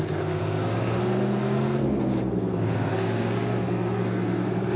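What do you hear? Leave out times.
New Holland 54C tractor's diesel engine running as the tractor drives along.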